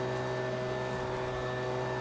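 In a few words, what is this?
engine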